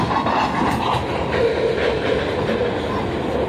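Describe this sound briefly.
Freight train cars rolling through a grade crossing, with wheels clacking over the rail joints and steel wheels squealing faintly on and off.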